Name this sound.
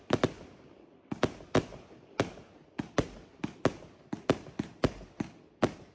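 fireworks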